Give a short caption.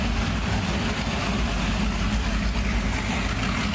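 Sport boat's engine running loudly with a deep, steady low drone while the boat pulls away.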